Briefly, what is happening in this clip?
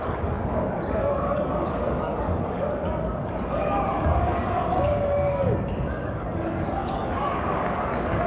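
Basketball game in a gym: a basketball dribbled on the hardwood court, sneakers squeaking, and the crowd's chatter and shouts echoing around the hall.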